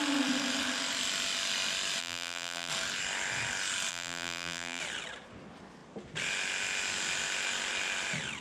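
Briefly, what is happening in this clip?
Cordless electric clippers running as they trim the hair of a cow's tail switch, a steady high whine.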